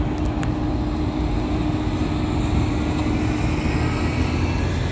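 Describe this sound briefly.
Motor vehicle engine running.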